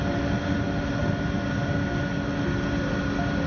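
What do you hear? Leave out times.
Harvest machinery engines running steadily, a combine harvester and a grain truck working the wheat field.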